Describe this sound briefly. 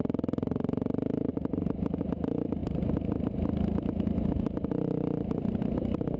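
Dirt bike engine running steadily under way at cruising speed.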